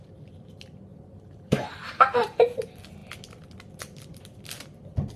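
Foil wrapper of a Pokémon booster pack crinkling and crackling in the hands as the torn-open pack is handled, in many short crackles after a quiet start. A brief voice sound comes about two seconds in, and a dull thump near the end.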